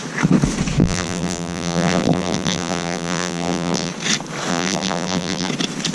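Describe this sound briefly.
Knife blade shaving thin curls down a wooden stick to make a feather stick: a series of short, irregular scraping strokes.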